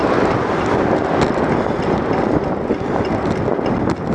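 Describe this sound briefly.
Wind rushing over a bicycle-mounted camera's microphone while riding, mixed with tyre and road noise, with scattered sharp clicks from the mount over bumps.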